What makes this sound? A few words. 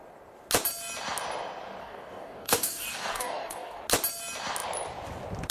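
submachine gun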